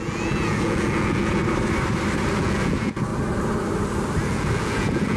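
Helicopter flying overhead: steady rotor and engine noise, heavy in the low end, mixed with wind buffeting the microphone. It cuts in suddenly out of silence.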